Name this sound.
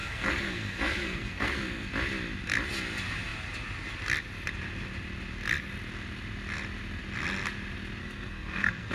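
motorcycle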